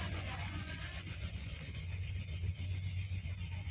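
Crickets chirping in a steady, rapid pulse of about seven or eight high chirps a second, over a low steady hum.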